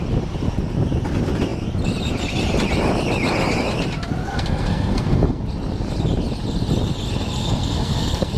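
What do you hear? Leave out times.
Go-kart driving laps on an indoor track, heard from on board: a loud, steady rumble with higher whines that rise and fall now and then.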